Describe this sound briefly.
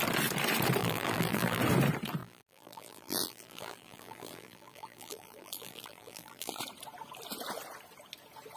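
A bucketful of live river snails poured into a foam box.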